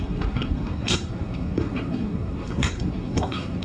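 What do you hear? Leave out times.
Close-up chewing of kimchi udon noodles with bean sprouts and jeon: many soft, wet mouth clicks throughout.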